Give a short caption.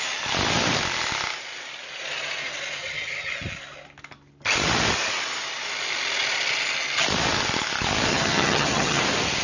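Parkside PBH 1500 F6 SDS-Plus hammer drill in chisel mode, its pneumatic hammer mechanism pounding a chisel bit into a masonry wall. It runs loud in long stretches, stopping briefly several times.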